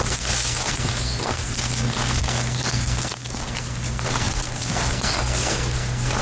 Walking on the grove herb field, São Sebastião da Grama - SP, Brasil - Walking on the grove herb field
Paisagem Sonora:
This soundscape archive is supported by Projeto Café Gato-Mourisco – an eco-activism project host by Associação Embaúba and sponsors by our coffee brand that’s goals offer free biodiversity audiovisual content.
Recorded with a Canon DlSR 5d mark II
We apreciare a lot your visit here. Have fun! Regards